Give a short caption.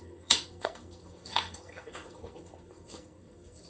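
A few faint, scattered clicks and taps, as of small kitchen items being handled.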